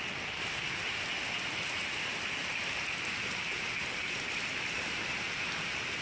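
Steady hiss of water after heavy rain, even throughout with a few faint light ticks.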